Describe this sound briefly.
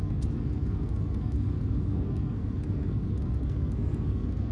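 Airliner cabin noise during the climb after takeoff: jet engines and airflow make a steady low rumble heard from a window seat.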